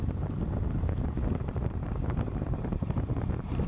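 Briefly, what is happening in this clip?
Steady wind noise on the microphone of a camera carried on a road bike ridden at time-trial speed: loud, even and low.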